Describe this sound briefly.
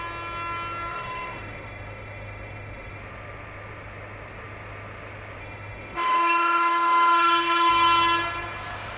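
A WAP-7 electric locomotive's horn sounds as the superfast train approaches on the adjacent track: one held blast.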